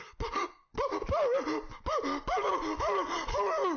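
A man's voice making a loud wordless, high, wavering sound, its pitch swooping up and down over and over, after a few short breathy bursts: a vocalized stand-in for the segment's name.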